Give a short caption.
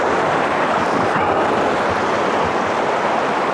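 Fast-flowing stream rushing over stones and shingle in a steady, unbroken wash of water noise, the stream running full after heavy rain.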